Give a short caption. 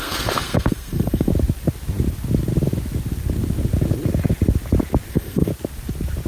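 Low rumbling and irregular bumps on a handheld phone microphone carried along a hiking trail, the sound of handling and walking.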